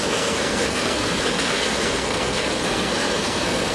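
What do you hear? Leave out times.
A train rolling past, its steel wheels clattering steadily over the rails with a continuous rumble, and faint wheel squeals now and then.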